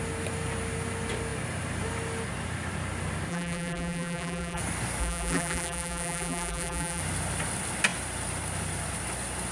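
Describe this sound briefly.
Steady low drone of a fishing boat's deck machinery.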